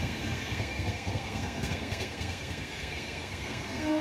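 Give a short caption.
Passenger train running past along the platform: a continuous low rumble and clatter of coach wheels on the rails.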